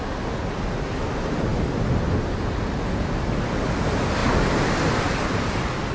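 Ocean surf rolling onto a beach, a wave swelling and breaking about four seconds in, then the sound begins to fade near the end.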